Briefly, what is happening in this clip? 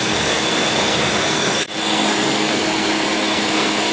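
Pressure washer running steadily, its pump humming under the hiss of the water jet blasting moss and grime off a pebble-stone floor.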